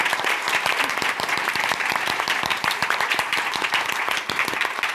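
Audience applauding, a dense crowd of clapping hands.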